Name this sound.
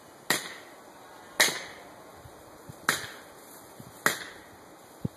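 wood chopping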